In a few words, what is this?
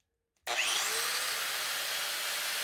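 angle grinder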